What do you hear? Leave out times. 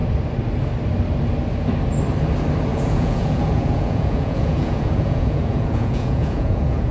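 Steady, loud low rumble of running machinery, with scattered light clicks and clinks.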